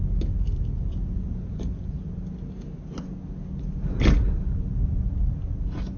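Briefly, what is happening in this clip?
Light clicks and knocks of metal transmission parts being handled on a steel workbench.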